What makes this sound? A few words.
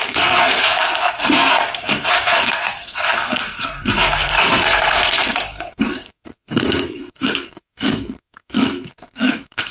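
ice chewing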